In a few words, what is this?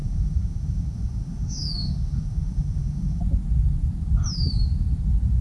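bird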